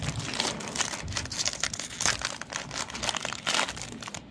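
Foil wrapper of a Panini basketball trading-card pack crinkling in quick, irregular crackles as it is torn open and handled, dying away near the end.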